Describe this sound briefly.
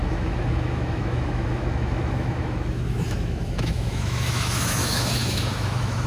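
Steady low hum of a car's running engine, heard from inside the cabin.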